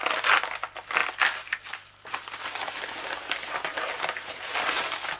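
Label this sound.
plastic mailer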